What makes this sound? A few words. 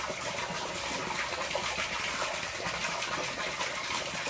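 water stream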